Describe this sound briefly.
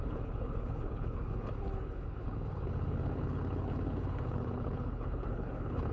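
Honda Rebel 1100 DCT motorcycle's parallel-twin engine running steadily.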